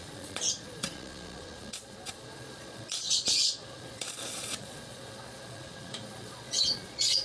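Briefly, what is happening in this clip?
Stick (arc) welding.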